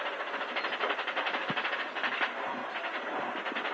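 Rally car driven at speed on a hillclimb, heard from inside the cabin: steady engine and road noise with a fast pulsing rattle about a second in.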